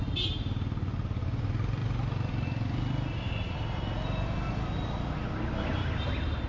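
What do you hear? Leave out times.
Busy street traffic heard from a moving vehicle: a steady low engine and road rumble.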